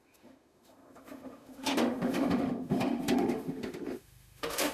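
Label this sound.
digging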